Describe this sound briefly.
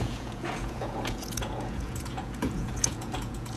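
Fingers poking, squeezing and stretching green glue-based slime in a plastic tub. It makes a quick, irregular run of small sticky clicks and pops.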